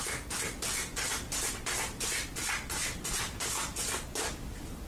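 A deck of oracle cards being shuffled by hand: a quick, even run of crisp card strokes, about five a second, stopping about four seconds in.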